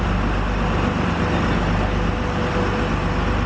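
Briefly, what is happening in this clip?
Sportfishing boat's engine running steadily underway, a constant low drone, under the rushing noise of the wake and wind.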